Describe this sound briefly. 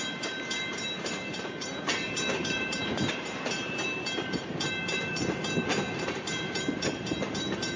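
A long freight train's cars (boxcars, hoppers and gondolas) rolling past at steady speed: a continuous rumble with wheel clatter on the rail, and high thin tones that come and go.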